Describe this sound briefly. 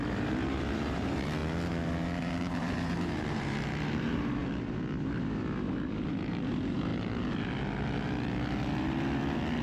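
Off-road motorcycle engine running under way. Its pitch climbs and drops again several times as the bike accelerates and eases off.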